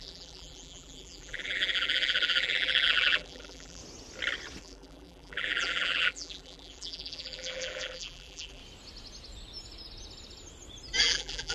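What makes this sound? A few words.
llama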